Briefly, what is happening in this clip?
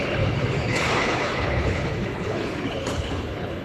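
Badminton play in a large hall: a few sharp racket hits on a shuttlecock and short squeaks of sports shoes on the court floor, with hall echo.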